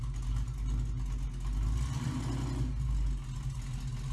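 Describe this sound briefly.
Small-block Chevy 350 V8 of a 1936 Chevrolet coupe hot rod running at low revs, with a few short louder moments, getting gradually louder as the car is driven up into the garage.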